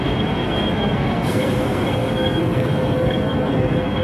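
MTR M-Train metro train running through a station platform: a continuous rumble with a steady high-pitched tone over it, and a second, lower tone that comes in about one and a half seconds in.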